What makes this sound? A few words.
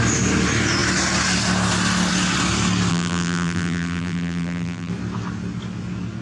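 engine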